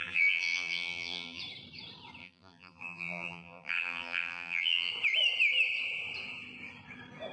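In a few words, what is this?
bird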